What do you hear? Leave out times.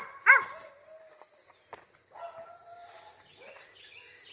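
A cur dog barking up at a squirrel it has spotted in the trees.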